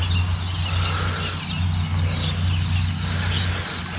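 Outdoor ambience: faint bird calls over a steady low hum.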